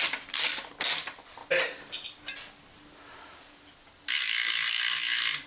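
Mountain bike rear hub's freehub ratchet clicking in short bursts, about three a second, as the rear wheel is turned by hand, stopping about a second in. Near the end comes a louder steady high buzz lasting about a second and a half that cuts off suddenly.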